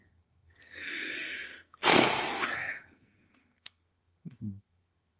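A man breathing in and then letting out a long sigh close to a microphone, followed by a single mouth click and a short low hum.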